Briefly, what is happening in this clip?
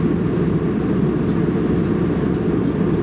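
Steady cabin noise of an Airbus A319 airliner in cruise, a deep even rush of engine and airflow heard from a window seat.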